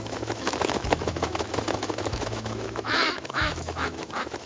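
Duck quacking twice in quick succession about three seconds in, over a busy clatter of rapid short taps.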